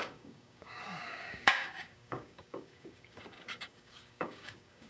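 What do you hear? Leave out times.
Irregular metal clinks, knocks and scraping as the Polaris Magnum 500's front drive shaft is worked by hand onto its splined coupling.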